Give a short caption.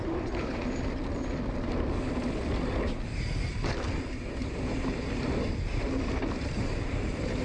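A dirt jump mountain bike being ridden, heard through its action camera. Wind rushes over the microphone over the rumble of tyres on dirt and the rattle of the bike.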